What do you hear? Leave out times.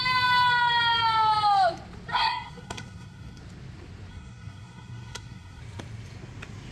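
A child's long drawn-out shouted parade command, falling in pitch.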